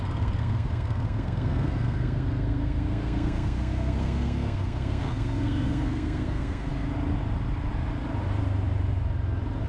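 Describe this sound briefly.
Royal Enfield Himalayan's 411cc single-cylinder engine running steadily under way, its pitch rising and falling a little with the throttle.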